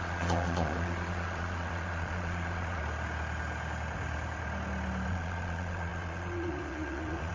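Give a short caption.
Caterpillar 262B skid steer's diesel engine running steadily as the machine is driven.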